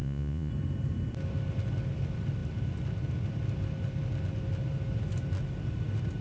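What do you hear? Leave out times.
Airliner's wing-mounted jet engines at takeoff power, heard from inside the cabin during the takeoff run and initial climb: a loud, steady deep rumble with a faint high whine over it.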